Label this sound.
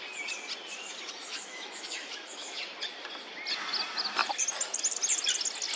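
birds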